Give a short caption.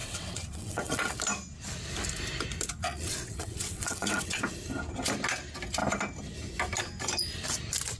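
Irregular metallic clinks, knocks and scrapes as a loosened water pump is worked loose by hand among surrounding brackets and hoses, over a steady low hum.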